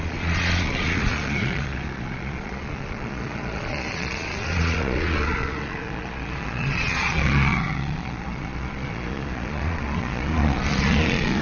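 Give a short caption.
Street traffic: motorbikes and cars passing one after another on a wide road, each engine growing louder and fading as it goes by, about five passes in all.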